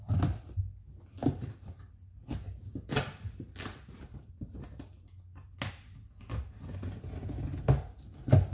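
Cardboard shipping box being opened by hand, with an irregular run of sharp clicks, scrapes and tearing as the tape and flaps are worked loose.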